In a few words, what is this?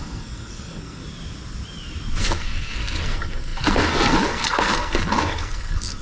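fish splashing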